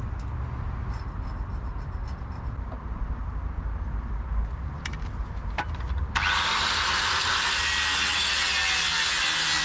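Angle grinder with a cut-off disc cutting through a rusty square steel tube: a loud, steady, hissing grind that starts abruptly about two-thirds of the way in. Before it, only a low rumble and a few light clicks.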